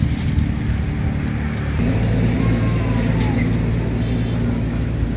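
A steady low motor drone, changing in tone about one and a half seconds in.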